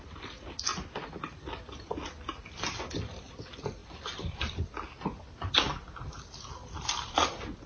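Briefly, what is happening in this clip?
People chewing and biting into crisp fried catfish and fries.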